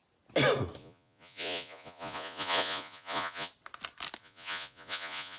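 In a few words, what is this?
card pack wrapper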